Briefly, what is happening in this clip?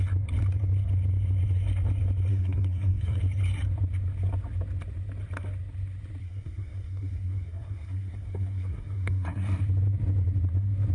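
Loud, steady low rumble picked up by a seat-post-mounted GoPro Hero 2 as the bicycle rides along wet city streets: road vibration and wind on the camera housing.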